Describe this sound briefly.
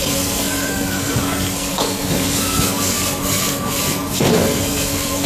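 Fried rice being stir-fried in a steel wok.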